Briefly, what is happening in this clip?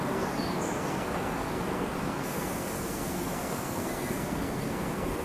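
Tobu Railway stainless-steel commuter train starting to pull out of a station, with a steady running noise from its motors and wheels.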